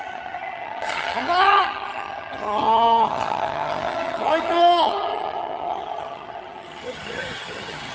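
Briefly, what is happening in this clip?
Ice hockey game sounds in a reverberant indoor rink: sharp knocks of sticks and puck against ice and boards.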